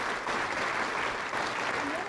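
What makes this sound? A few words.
applause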